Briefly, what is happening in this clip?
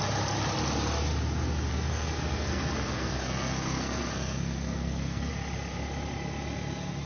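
Motor traffic: a steady low engine rumble.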